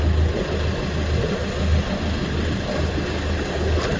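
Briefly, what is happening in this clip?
A small fishing boat's engine running at idle under a steady rush of wind and sea, with an uneven low rumble that comes and goes.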